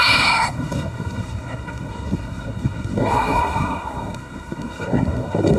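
High-pitched laughter twice, each a wavering, bleat-like sound: about a second of it at the start, and again from about three seconds in.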